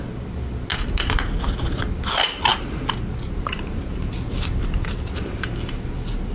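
Metal lightsaber hilt parts handled and screwed together by hand: scattered light metallic clicks and scrapes, with a sharper clack about two seconds in.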